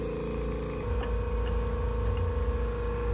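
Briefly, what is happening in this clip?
A loud, steady machine hum with a constant droning tone and deep rumble, and a few faint light clicks over it.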